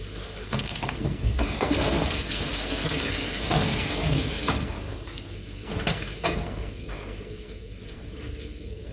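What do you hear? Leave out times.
Cooking sounds at a stove.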